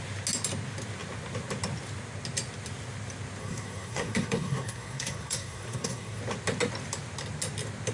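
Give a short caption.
Hand socket ratchet clicking in short, irregular runs while the nuts holding a wheel spacer to an ATV front hub are tightened, with a few light metallic clinks.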